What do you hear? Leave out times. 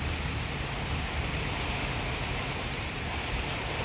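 Steady rushing noise with no pitch or rhythm.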